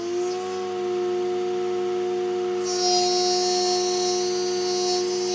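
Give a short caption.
Electric planer mounted in a table rig running at a steady pitch just after starting up.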